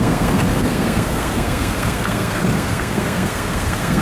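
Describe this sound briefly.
Steady heavy rain with low rolling thunder.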